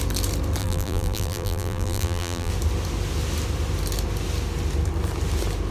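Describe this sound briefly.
Thin clear plastic candy-bar wrapper crinkling and tearing as a Kinder Bueno's inner packaging is unwrapped by hand, in scattered soft crackles.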